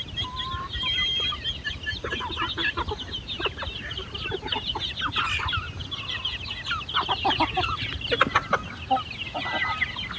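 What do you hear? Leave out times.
A flock of native village chickens clucking steadily as they feed on scattered grain, with many short calls and sharp taps.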